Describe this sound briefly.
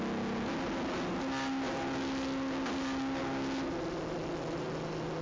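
Stepper motors of a homemade CNC hot-wire foam cutter humming as the wire traces a small hole through styrofoam.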